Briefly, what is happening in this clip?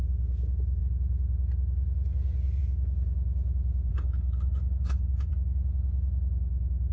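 2017 Mercedes-AMG G63's twin-turbo 5.5-litre V8 idling steadily in Park shortly after a cold start, a deep even rumble.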